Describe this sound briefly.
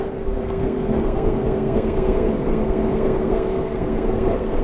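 Ski-Doo Renegade's 900 ACE Turbo three-cylinder engine running at steady trail speed.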